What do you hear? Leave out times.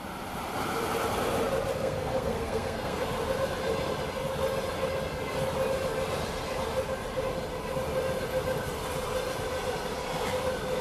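Passenger train hauled by an ЭП1М electric locomotive passing close by.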